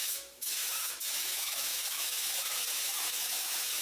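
Compressed air hissing out of a 100-year-old DeVilbiss siphon-feed spray gun atomizing water, cut off briefly about half a second in and again for an instant just after a second, then held steady. The gun is spitting and sputtering, which the owner puts down to an air leak at the air cap.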